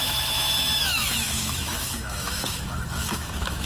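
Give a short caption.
Electric paddle mixer churning smooth-finish stucco in a five-gallon bucket, the motor giving a steady whine.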